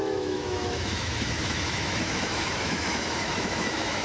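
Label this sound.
train horn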